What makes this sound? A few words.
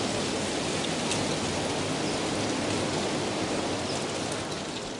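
rain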